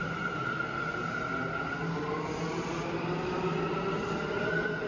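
Kawasaki R211A subway train pulling out and gathering speed, its traction motors giving a high steady whine while a lower motor tone rises in pitch from about two seconds in, over the rumble of wheels on rail. This is the screeching, scraping traction motor sound shared by Kawasaki multiple units.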